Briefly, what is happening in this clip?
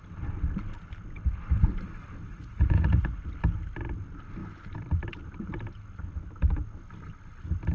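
Wind buffeting the microphone in uneven gusts, with choppy water slapping and splashing against a sea kayak's hull.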